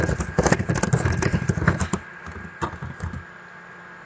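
Typing on a computer keyboard: a fast run of key clicks that thins to a few scattered keystrokes after about two seconds and stops shortly before the end.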